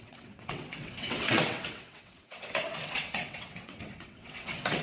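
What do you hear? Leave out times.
Steel plate armour clanking and weapons clattering against armour as two armoured fighters clash and grapple. The sound comes in several bursts of sharp metallic impacts with quieter gaps between.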